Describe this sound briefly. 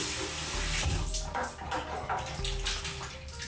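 Water running from a bathroom sink tap while hands splash and scoop water at the basin for a face wash.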